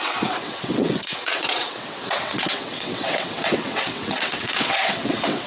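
Black screws rattling out of a plastic bottle into a gloved hand and dropping onto a plywood panel, with a plastic speed square set down on the board: an uneven run of sharp clicks and clatters.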